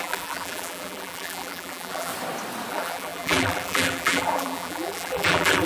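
Five sharp knocks over the steady hiss of falling rain: three in quick succession from about halfway through, then two more close together near the end.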